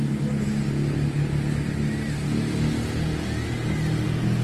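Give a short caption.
Steady low drone of vehicle engines from the street traffic, over a broad hiss of tyres on the wet road.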